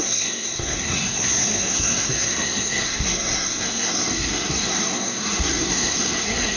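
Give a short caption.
High-speed CNC drill spindle running with a steady high whine as it drills a row of small facet holes into a plastic bangle, with a low, uneven pulsing underneath from the repeated drilling strokes.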